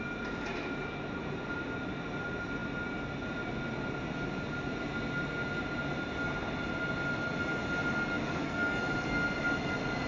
Tours, France - Tram into the main street
Into the main commercial street of Tours, tramway are passing by during a quiet morning. This tramway sound is specific to Tours city. It's not the same elsewhere.